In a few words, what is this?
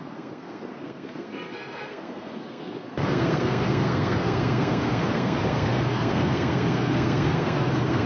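traffic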